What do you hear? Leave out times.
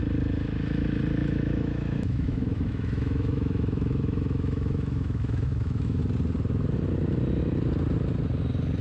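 Off-road vehicle engine running under way, its pitch stepping up and down several times with throttle and gear changes.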